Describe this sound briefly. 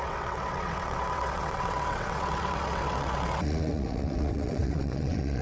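Case 580 Super M backhoe loader's diesel engine running steadily, with a few metallic clanks.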